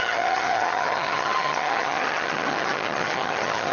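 Audience applauding in a large hall, with a few voices calling out over the clapping in the first couple of seconds.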